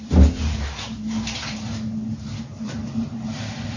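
A dull thump, then light rustling and scraping as dry twigs and paper are handled while a wood fire is laid in a brick barbecue hearth.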